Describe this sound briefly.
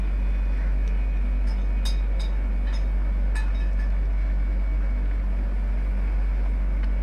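A steady, loud low hum, with scattered faint small clicks and clinks on top of it.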